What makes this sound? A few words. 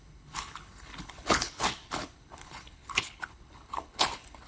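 plastic bag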